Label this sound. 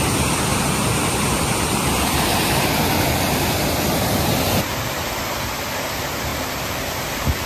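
fountain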